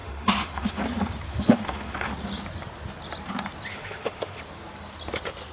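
Muscovy ducklings feeding from a plastic dish: their bills knock and click on the dish irregularly, the loudest knock about one and a half seconds in, with a few short high peeps among them.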